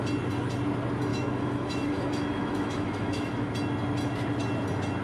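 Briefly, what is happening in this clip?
Passenger excursion train rolling past.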